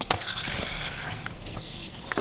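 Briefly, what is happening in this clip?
Stunt scooter wheels rolling over concrete ramps, a steady gritty rumble.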